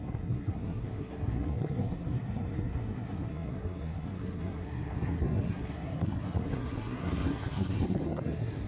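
Steady low engine rumble of a pilot boat running past close alongside a large departing tanker, with wind buffeting the microphone. About seven and a half seconds in, a van drives past close by and briefly adds a louder hiss.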